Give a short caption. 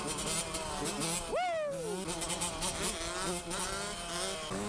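Suzuki RM125 two-stroke dirt bike engine revving up and down as it is ridden.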